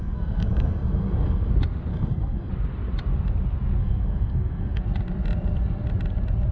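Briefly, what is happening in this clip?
Riding a scooter over city asphalt: a steady low rumble of wind on the microphone and tyres on the road, with rattling clicks and knocks over bumps and cracks.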